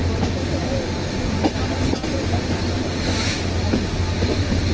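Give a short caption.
Steady low rumble of a moving train, heard from on board.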